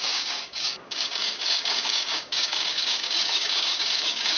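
Loud, hissy rubbing and scraping noise with short breaks about a second and two and a half seconds in, as of something brushing over the camera's microphone while it is handled and moved.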